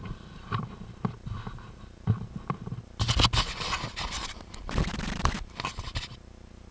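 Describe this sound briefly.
Mountain bike rattling and knocking over bumps on a loose dirt trail.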